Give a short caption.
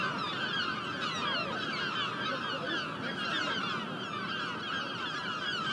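A flock of birds calling, a steady din of many overlapping short chirps.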